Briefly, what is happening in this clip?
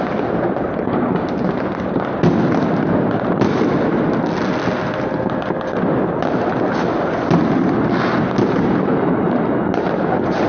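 Fireworks salute shells bursting: a steady din of many overlapping bangs and crackles.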